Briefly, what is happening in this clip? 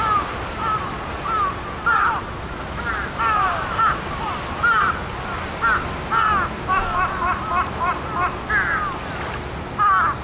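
A flock of birds calling.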